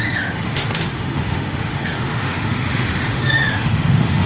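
A steady low mechanical drone, with a short high chirp near the start and another about three and a half seconds in.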